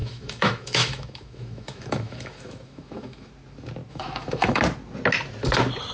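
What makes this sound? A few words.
phone handling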